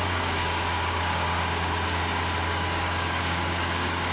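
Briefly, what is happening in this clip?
Komatsu crawler bulldozer's diesel engine running under load as it pushes soil.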